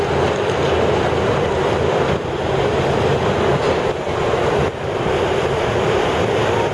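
A row of large wind-machine propeller fans running steadily, a loud constant rushing noise, over water choppy from the wind.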